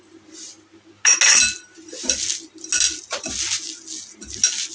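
Irregular clinks and knocks against a glass mixing bowl, the loudest about a second in, as sugar is scraped off a spatula and a crumbly filling is mixed by hand. A faint low hum runs underneath.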